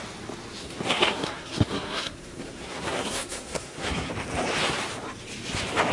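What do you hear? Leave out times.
A wet wipe rubbed over the ear of a binaural microphone: close, irregular rustling and swishing strokes, repeated many times.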